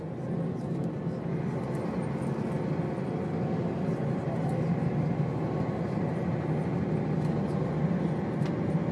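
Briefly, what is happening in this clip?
Cabin noise inside a 1997 Steyr SL 12 bus with a Volvo engine at road speed.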